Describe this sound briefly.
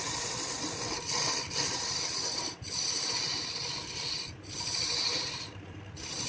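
Wood lathe spinning a large pale wooden blank while a hand-held turning chisel cuts into it: a continuous scraping hiss of the tool shaving the wood, broken by many short gaps.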